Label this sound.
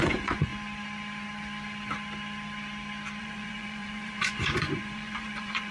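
plastic parts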